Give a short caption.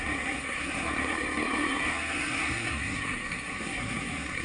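Suzuki DRZ400 single-cylinder four-stroke dirt bike engine heard from on the bike, its pitch rising and falling as the rider works the throttle over a dirt trail.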